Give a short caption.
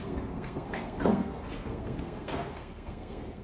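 Scattered knocks and clunks from handling a new stainless-steel refrigerator, its door being opened and closed.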